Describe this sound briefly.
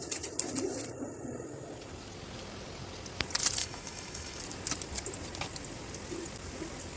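Chicken crispy roll deep-frying in hot oil in a karahi.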